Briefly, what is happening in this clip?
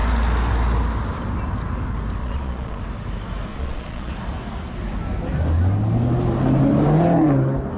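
Road traffic.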